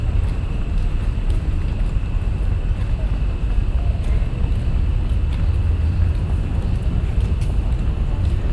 Taipei Botanical Garden, Taiwan - In the Park
in the park, Sony PCM D50 + Soundman OKM II